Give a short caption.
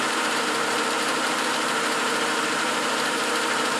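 Herbert No. 4 capstan lathe running steadily: an even mechanical hum from its motor and headstock drive, with several held tones.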